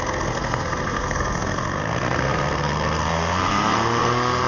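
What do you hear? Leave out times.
Powered paraglider trike's engine and propeller running in flight.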